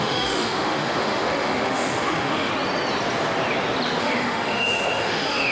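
A bird repeats a short arched chirp about every two and a half seconds over a steady background hiss of ambient noise.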